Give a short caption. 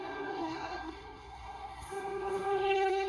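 WAP-7 electric locomotive's air horn sounding three long multi-tone blasts as the Karnavati Express approaches at high speed; each blast is louder than the one before, the last the loudest.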